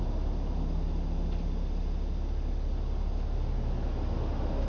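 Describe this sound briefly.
Heavy-duty rotator wrecker's diesel engine running at raised revs, a deep steady rumble.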